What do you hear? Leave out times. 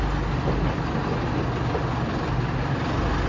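Underground LHD loader's engine running close by, growing louder and easing off several times as the machine drives and works.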